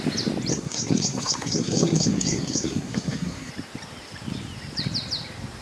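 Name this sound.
bird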